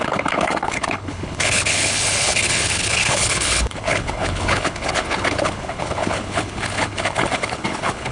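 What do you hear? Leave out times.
Metal putty knife scraping and scooping caked dirt and grime off the sheet metal of a stripped car engine bay, in many short, irregular strokes.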